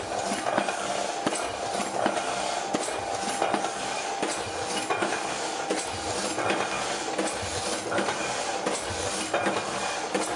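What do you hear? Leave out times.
Heidelberg Windmill platen letterpress running and printing, a steady, dense clatter of metallic clicks and knocks from its moving rollers, ink ratchet and linkages.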